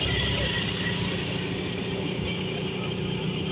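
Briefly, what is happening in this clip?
Motorcycle engine running steadily under way, with road and wind noise and surrounding traffic.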